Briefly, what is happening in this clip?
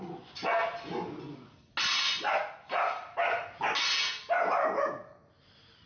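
Puppy barking over and over in short, high barks.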